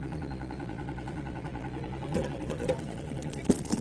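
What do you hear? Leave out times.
An engine runs steadily throughout with an even, unchanging drone.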